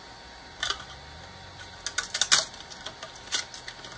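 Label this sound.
3D printer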